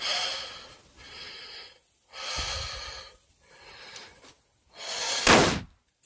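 A man's heavy, gasping breathing: about five hard breaths roughly a second apart, the last the loudest, the laboured breathing of a man who has just been shot. A short sharp knock comes near the end.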